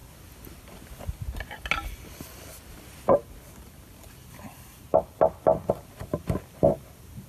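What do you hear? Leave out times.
Hammer nailing 2x6 boards together at the corners of a wooden raised garden bed frame: short runs of sharp strikes with pauses between.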